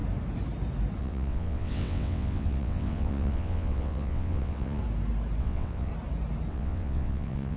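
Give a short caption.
Heavy city road traffic.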